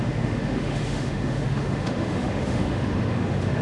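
Inside the cab of an Iveco articulated lorry on the move: the diesel engine's steady low drone with tyre and road noise.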